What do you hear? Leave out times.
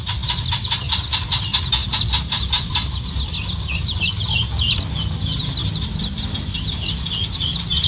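A brood of baby chicks peeping rapidly and continuously.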